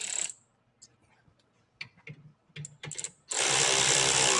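A few light clicks and knocks, then near the end a cordless power ratchet runs steadily for about a second and a half, spinning the tie rod nuts on.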